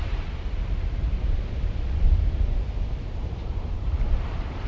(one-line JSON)
{"title": "Silver Strand Coronado, CA, USA - Glassy Winter Surf, Silver Strand", "date": "2012-11-30 12:30:00", "description": "Chest high surf, no wind.", "latitude": "32.63", "longitude": "-117.14", "altitude": "2", "timezone": "America/Los_Angeles"}